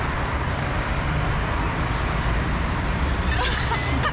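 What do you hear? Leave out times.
Steady low rumble of city street traffic.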